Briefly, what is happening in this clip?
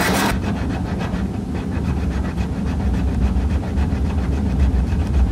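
Hand file scraping along the serrated spine of a steel knife blade in repeated strokes.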